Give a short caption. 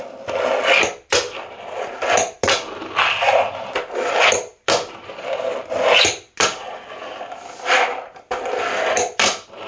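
Wooden fingerboard with Dynamics trucks and hard 65D urethane wheels rolling back and forth on a tabletop, a swelling and fading rasp.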